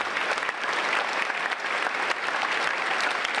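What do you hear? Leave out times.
Sustained applause from a large audience filling a hall, a dense, steady clapping that keeps up without a break.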